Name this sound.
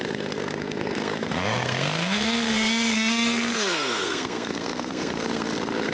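chainsaw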